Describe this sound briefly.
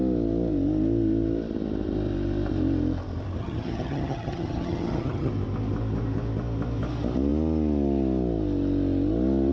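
Dirt bike engine revving up and down with the throttle while riding single-track trail.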